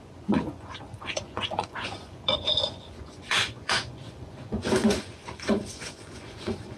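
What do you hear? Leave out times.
Metal spoon stirring a thick, wet marinade paste in a glass bowl: irregular squelches and scrapes, with a few sharp clinks of the spoon against the glass.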